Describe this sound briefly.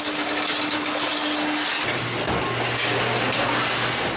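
Electric garage door opener running: a steady motor hum with scattered clicks and rattles, broken by two short gaps.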